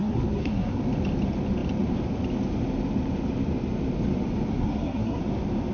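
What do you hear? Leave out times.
Steady engine and tyre noise of a car driving along a paved road, heard from inside the cabin as a low, even rumble.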